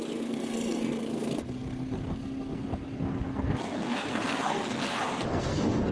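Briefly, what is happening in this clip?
Truck-mounted multiple rocket launcher firing a salvo.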